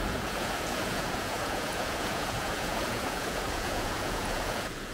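Rushing mountain stream running over rocks, a steady wash of water. It drops in level about five seconds in.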